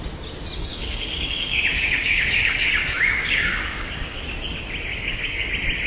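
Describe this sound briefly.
Birds singing.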